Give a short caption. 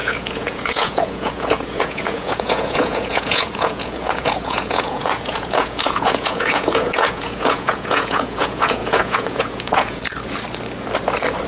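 Close-miked chewing of a mouthful of egg-roll gimbap.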